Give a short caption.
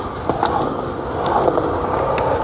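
Skateboard wheels rolling over concrete: a steady rolling rumble with sharp clicks and knocks now and then.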